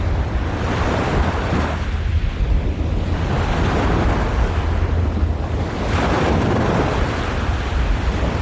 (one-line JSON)
{"title": "sounds of the seaside / pebble beach / waves lapping", "date": "2010-07-31 14:08:00", "description": "Walking down on a pebble beach to waters edge. Sound of the waves lapping.", "latitude": "50.62", "longitude": "-2.45", "altitude": "5", "timezone": "Europe/London"}